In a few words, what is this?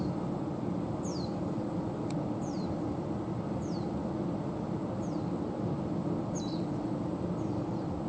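bird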